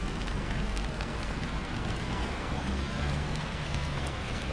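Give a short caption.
Steady rain on a wet city street, with the low rumble of a bus and cars at a crossing and scattered ticks of drops.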